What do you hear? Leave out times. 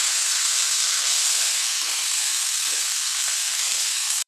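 Tomato paste and chicken sizzling loudly in hot oil in a karahi, a steady hiss while it is stirred with a wooden spatula.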